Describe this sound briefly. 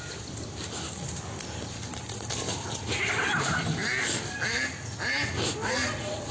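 Cats yowling in a fight standoff.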